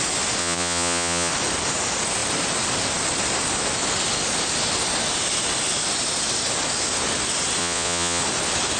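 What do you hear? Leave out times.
Compressed-air canister spray gun spraying adhesive onto jute carpet padding.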